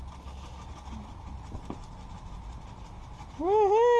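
Feeder crickets being shaken out of a cardboard can, heard as faint, fast, fine ticking over a low steady outdoor rumble. Near the end, a loud drawn-out call that rises and then falls cuts in.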